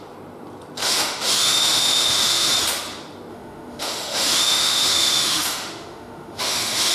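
Cordless drill boring pilot holes for the hinge screws into the hardwood edge of a door. It runs in three short bursts of about a second and a half each, with a steady high whine, and pauses between holes.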